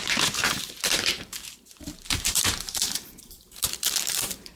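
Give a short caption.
Crinkly rustling and quick light clicks of a plastic sheet of rhinestone gems being handled, in bursts with short pauses between.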